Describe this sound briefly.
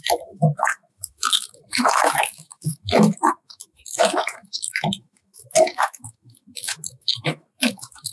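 Handling noise from fitting aluminium foil exhaust ducting and its metal collar: irregular crinkles, clicks and knocks as the duct is worked into place.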